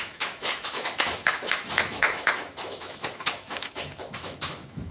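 Scattered hand-clapping applause, with five sharp, loud claps close to the microphone about one and a half seconds in; the applause dies away near the end.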